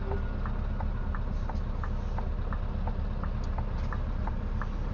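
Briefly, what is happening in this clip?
Scania R620's 16-litre V8 with an open, unsilenced exhaust pipe, running steadily with rising and falling surges of exhaust noise.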